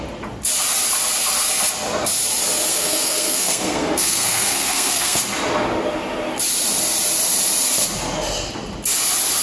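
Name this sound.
spray gun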